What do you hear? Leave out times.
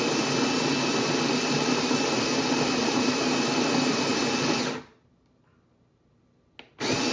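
OXO Brew conical burr coffee grinder grinding coffee beans.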